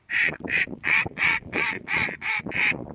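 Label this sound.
duck call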